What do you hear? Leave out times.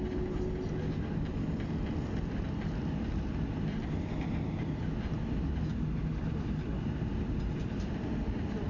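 Steady low rumble inside the cabin of a Boeing 737-800 taxiing, from its engines and rolling wheels.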